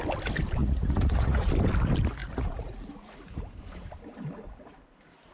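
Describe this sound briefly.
Open canoe being paddled with a wooden single-bladed paddle.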